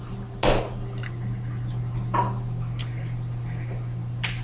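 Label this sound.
hand slap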